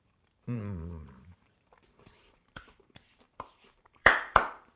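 A man's appreciative 'mmm' with falling pitch while tasting food, followed by faint mouth clicks and two sharp smacks about a third of a second apart near the end.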